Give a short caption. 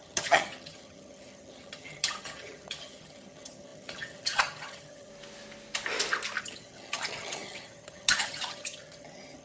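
Bath water sloshing and splashing in a kitchen sink as a baby paddles his hands through the bubbles.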